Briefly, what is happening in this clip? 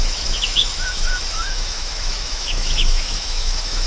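Insects droning steadily in a grassy field, with a few brief high chirps scattered through.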